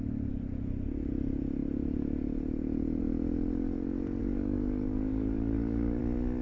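A Hero Xpulse 200 4V's single-cylinder engine running through a loud Norifumi aftermarket exhaust. About half a second in, the engine note starts a long, steady rise in pitch as the bike accelerates.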